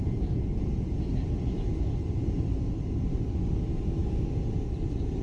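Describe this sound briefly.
Cabin noise of a Boeing 747-400 with GE jet engines, heard from a window seat over the wing while it taxis slowly: a steady low rumble with a faint, even whine above it.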